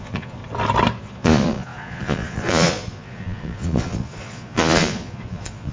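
Metal clanks and knocks as internal parts of a Ford 4R70W automatic transmission, a geared drum assembly among them, are pulled from the case and set down on the workbench. About five sharp strikes, the loudest about four and a half seconds in.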